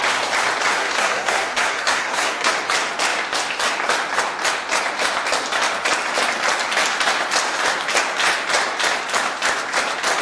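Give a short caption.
Audience applauding: many people clapping, steady and loud.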